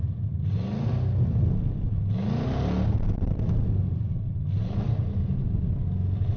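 Car engine revved again and again over a steady low rumble, each rev a rising note with a rasp of exhaust, about every two seconds.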